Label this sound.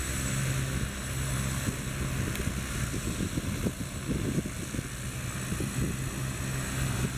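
helicopter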